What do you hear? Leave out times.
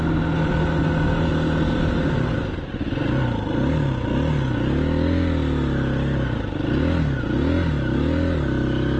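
Engine of a ridden vehicle running under way: held at steady revs for long stretches.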